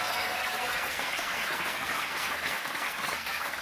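Audience applauding, a large crowd clapping steadily.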